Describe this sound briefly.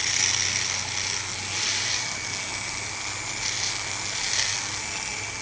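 Flexible-shaft rotary carving tool running, its small cutter burring shallow curved channels into wood: a faint steady hum under a hiss that swells several times as the cutter bites.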